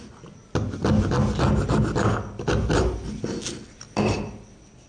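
Wooden-handled carving chisel scraping and cutting into a pine board in a quick run of rough strokes, followed just after four seconds in by one sharp knock.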